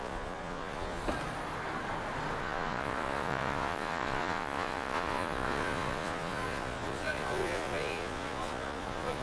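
A car passing close by on the street, its tyre and road noise swelling to a peak about halfway through and fading again, with faint voices of passers-by near the end.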